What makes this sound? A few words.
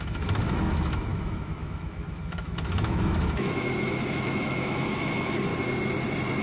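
car engine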